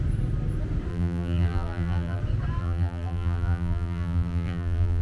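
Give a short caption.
Busy street-market ambience: a steady low rumble of motorbike traffic with scattered, overlapping voices of vendors and shoppers.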